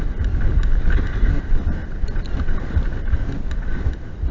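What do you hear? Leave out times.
Mountain bike ridden fast over a rough grass track, picked up by a rider-mounted action camera: wind on the microphone and a steady jolting rattle of the bike over the bumps, with one sharp click late on.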